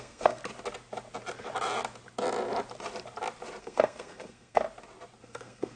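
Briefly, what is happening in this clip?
Irregular light clicks and scratching as fingers turn the thumbscrews of a DVI-D cable plug seated in a monitor's port, with plastic rubbing on plastic.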